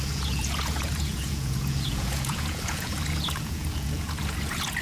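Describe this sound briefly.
Small lake waves washing on a pebble shore, a steady low rumble under them, with scattered short bird calls over the water, some falling in pitch.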